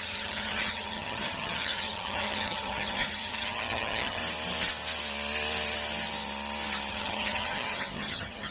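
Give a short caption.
Backpack brush cutter's small petrol engine running steadily at high speed, its pitch dipping slightly and recovering as the metal blade cuts through grass and ferns.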